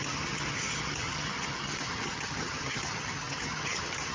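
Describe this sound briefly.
Basketball bouncing on the court.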